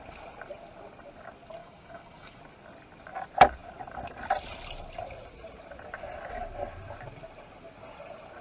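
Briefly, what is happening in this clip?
Water sounds picked up by an underwater action camera.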